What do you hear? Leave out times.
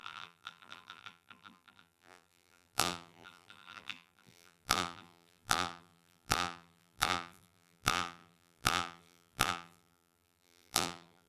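Hand hammer striking a hot bar of salvaged coil-spring steel laid across a hardy in the anvil, cutting it through.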